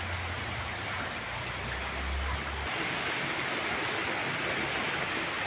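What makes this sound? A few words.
rain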